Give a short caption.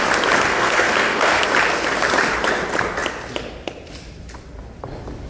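Audience applauding in a hall.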